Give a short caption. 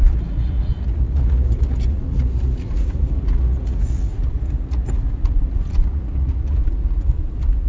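Steady low rumble of a car's engine and tyres heard from inside the cabin while driving.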